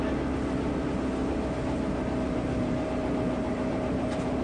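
A motorboat's engine drones steadily while the boat runs at speed, with a rush of wind and water over the hull.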